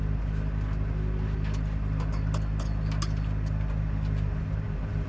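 Sailboat's engine running steadily under way, a constant low drone, with a few light clicks and knocks scattered over it.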